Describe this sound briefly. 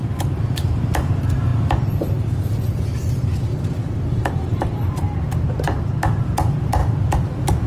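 A cleaver chopping roast pork on a board in a quick, uneven run of sharp chops.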